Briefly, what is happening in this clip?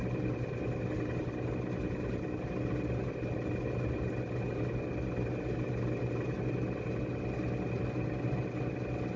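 Top-loading agitator washing machine running.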